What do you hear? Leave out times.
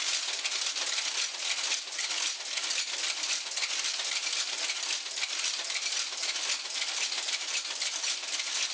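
Monotype composition caster running steadily under computer control, casting type: a continuous dense clicking and clattering of its mechanism.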